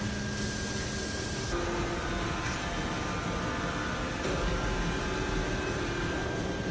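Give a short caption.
Heavy industrial machinery in an incinerator's bottom ash pit, with the overhead grab crane working: a loud, steady mechanical drone carrying several steady hums.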